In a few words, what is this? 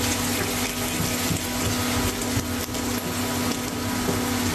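appliance fan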